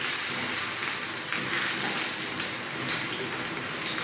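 Sliced sausage sizzling steadily in hot ghee in a nonstick frying pan, stirred with a silicone spatula, with a couple of faint clicks from the stirring.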